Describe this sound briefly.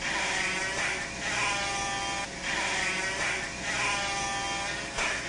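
Flexible-shaft rotary carving tool with a carbide burr grinding redwood.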